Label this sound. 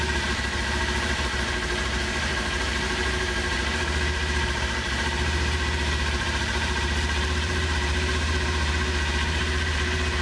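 motorcycle engine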